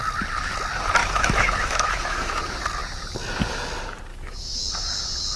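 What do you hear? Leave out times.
Steady high-pitched chorus of summer insects.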